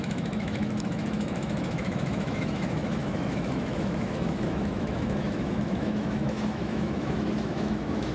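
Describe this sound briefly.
Diesel shunting locomotive running as it draws a train of coaches and vans past, a steady engine drone with a strong low hum that grows a little louder as it comes by.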